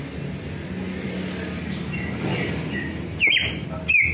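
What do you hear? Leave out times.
Male greater green leafbird (cucak ijo) giving short, loud bursts of sharp chirps and whistled calls.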